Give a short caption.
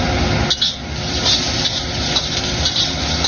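Shallots and garlic sizzling in hot oil in a stainless steel wok, with a metal spatula stirring and scraping the pan, over a steady mechanical hum.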